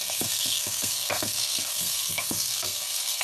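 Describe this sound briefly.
Chopped red onions and garlic sizzling in hot oil in a pan, with a steady hiss.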